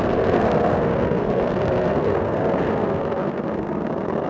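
Space Shuttle Discovery's solid rocket boosters and main engines firing during ascent: a steady, deep noise with no break.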